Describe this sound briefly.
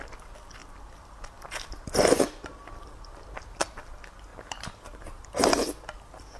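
Close-miked slurping of thick oil noodles in chili-oil sauce, with chewing in between.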